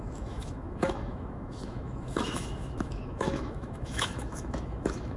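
Tennis rally: a ball being struck by rackets and bouncing on a hard court, a run of sharp pops about a second apart, the loudest about three and a half seconds in.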